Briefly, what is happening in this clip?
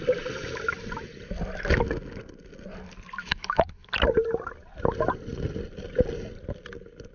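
Muffled water gurgling and sloshing heard from under the water, with irregular sharp knocks scattered throughout.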